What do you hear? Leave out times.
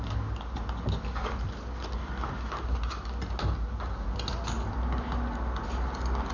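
Light, irregular clicks and taps of fingers handling small wooden craft-kit pieces on a cutting mat.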